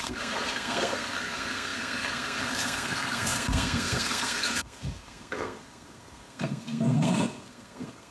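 Saucepan of dashi with dried bonito flakes at a rolling boil: steady bubbling that cuts off abruptly about five seconds in, with a heavy thump just before. Afterwards the bubbling is quieter, with a few louder bursts near the end.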